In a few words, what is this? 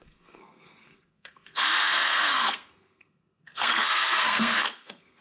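power drill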